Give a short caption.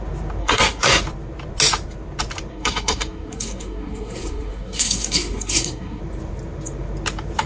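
Sharp plastic clicks and clatter of computer keyboard keys, in irregular scattered groups with pauses between.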